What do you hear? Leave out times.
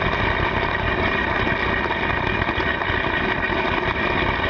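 Kubota tractor's diesel engine running steadily under load, driving a rotary cutter (bush hog) through long grass.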